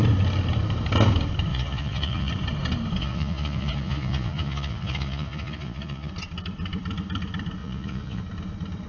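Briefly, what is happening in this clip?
Motorcycle engines idling, briefly louder a couple of times.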